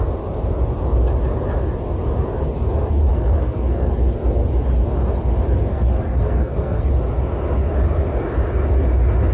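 Night insects chirping: one in a steady high pulse of about three to four chirps a second over a continuous high trill from others, with a low rumble underneath.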